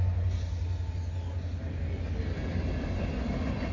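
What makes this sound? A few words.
freight train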